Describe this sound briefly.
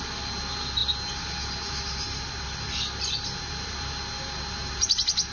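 Lovebirds chirping in short, sharp, high calls scattered through the whole stretch, over a steady background hum.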